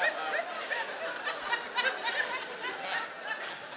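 Audience in a large hall laughing, with many overlapping chuckles that slowly die down.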